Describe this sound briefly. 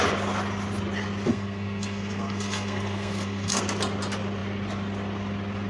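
Scattered knocks and clicks of a screwdriver and hands working at a side window inside the steel body of a VW T1 bus.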